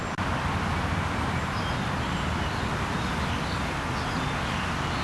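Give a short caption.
Steady outdoor background noise, like distant city traffic, with a few faint bird chirps.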